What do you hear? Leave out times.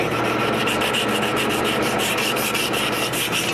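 Abrasive paper or a file rasping over a katana's layered handle scales in quick, even back-and-forth strokes.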